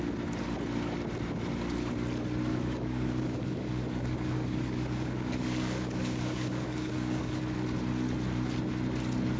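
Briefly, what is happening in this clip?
Trimaran's motor running steadily under way at about nine knots.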